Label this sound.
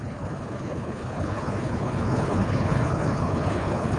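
background noise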